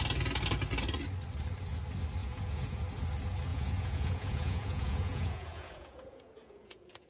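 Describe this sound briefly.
Cammed 408 cubic-inch Windsor stroker V8 of a 1984 Ford F-150 running through longtube headers.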